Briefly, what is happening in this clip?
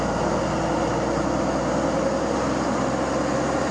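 An East Midlands Trains HST power car's Paxman VP185 diesel engine running steadily at the platform.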